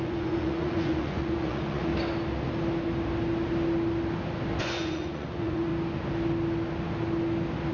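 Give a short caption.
Steady mechanical drone with a constant hum that flickers, and a few light clinks.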